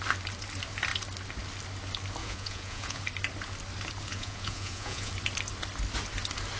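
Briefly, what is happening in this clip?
Small whole chika (Japanese surf smelt) deep-frying bare in hot oil: a steady, dense sizzle with many small crackling pops.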